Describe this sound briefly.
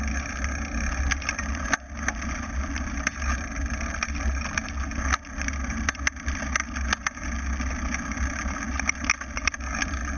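Steady, loud rumble of a knobby-tyred vehicle riding over a rough dirt track, broken by many short knocks and rattles as it hits bumps.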